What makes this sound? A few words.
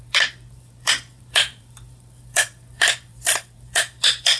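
wooden stick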